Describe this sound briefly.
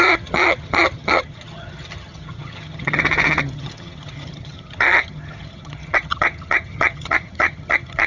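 Duck call blown close by in hen-mallard quacks.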